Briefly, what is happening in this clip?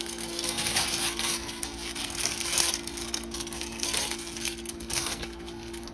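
Daikin Multi Lite R32 inverter outdoor unit running with a steady hum of several fixed tones.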